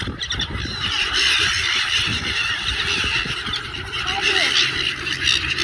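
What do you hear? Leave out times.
A flock of silver gulls squawking as they crowd around someone feeding them.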